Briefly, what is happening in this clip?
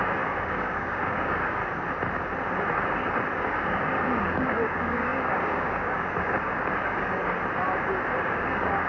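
Weak shortwave AM reception of Radio Congo on 6115 kHz through a Kenwood TS-2000 receiver: a steady, muffled static hiss with a faint voice barely showing through the noise.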